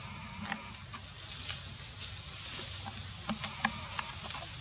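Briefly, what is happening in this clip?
Outdoor ambience: a steady low rumble and a high hiss that swells and fades, with scattered sharp clicks and ticks.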